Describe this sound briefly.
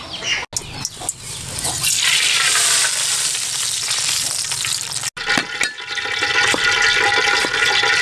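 Cleaver chopping scallions and garlic on a wooden cutting board, irregular sharp knocks over a loud steady hiss.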